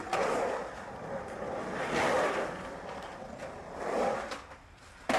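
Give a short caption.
Skateboard wheels rolling on the bare concrete of an empty swimming pool, the rolling noise swelling and fading several times as the rider carves the walls.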